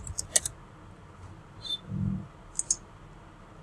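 Scattered computer keyboard and mouse clicks while someone edits code: a quick cluster of clicks in the first second, then single clicks about two and three seconds in.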